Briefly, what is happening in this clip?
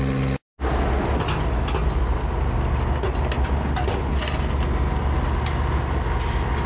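Engines of vintage cable-operated power shovels running under load as they dig.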